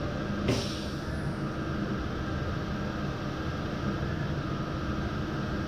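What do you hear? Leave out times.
Steady machine hum of a Lely A5 milking robot stall, broken by two sudden sharp sounds.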